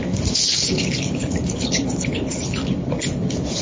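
Coarse pink salt crystals poured into a pot of broth: a brief patter as they fall in about half a second in, then scattered small drips and ticks.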